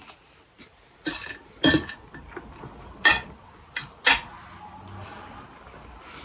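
A metal fork and knife clinking against a ceramic plate, a handful of sharp clicks, the loudest about three and four seconds in as the cutlery is laid down on the plate.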